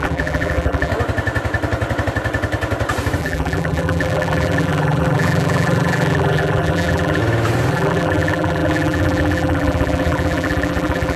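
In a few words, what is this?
pressure washer engine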